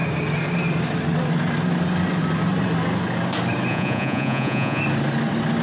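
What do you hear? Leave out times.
Road traffic.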